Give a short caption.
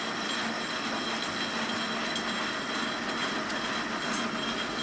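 Geared-head metal lathe running, its gearbox giving a steady whine of several fixed tones over a rushing mechanical noise.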